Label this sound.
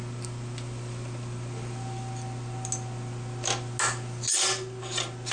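metal parts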